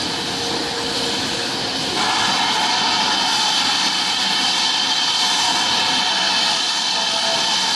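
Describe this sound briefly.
Steam locomotive running into a station and passing close beneath.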